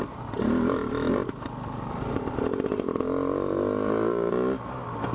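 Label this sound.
dirt bike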